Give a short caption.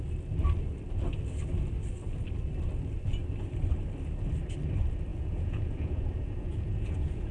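Passenger train running along the line, heard on board: a steady low rumble of the wheels on the rails with scattered clicks and rattles.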